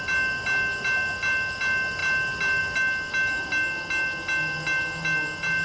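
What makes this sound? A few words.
crossing bell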